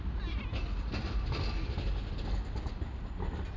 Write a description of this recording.
strassen- und bahnverkehr am stärksten befahrenen platz von köln - aufnahme: morgens, soundmap nrw: